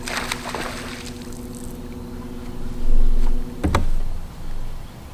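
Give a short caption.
A cast from the bow of a bass boat.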